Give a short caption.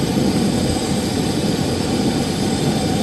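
Fajita meat and peppers sizzling in a cast-iron skillet on a propane camp stove.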